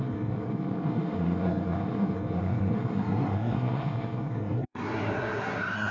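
A car's engine held at high revs as the car slides around with its rear tyres spinning. After a brief dropout about four and a half seconds in, a steady high tyre squeal sounds over the engine.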